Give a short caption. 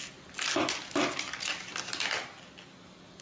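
Protective paper backing being peeled off an acrylic robot-car chassis plate and crumpled in the hand: irregular bursts of crinkling and crackling, with a few sharper snaps.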